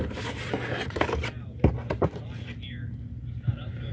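A hand rummaging inside a cardboard diecast box, rustling and scraping cardboard and a paper card, with a few sharp clicks about two seconds in, then quieter handling.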